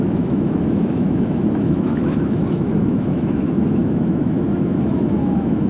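Steady low roar of a Boeing airliner's cabin in flight: engine and airflow noise heard from a passenger seat.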